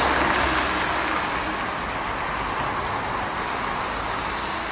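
Steady wash of road traffic noise that eases slightly over a few seconds.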